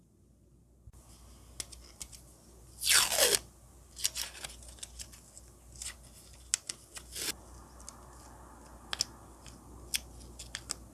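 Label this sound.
masking tape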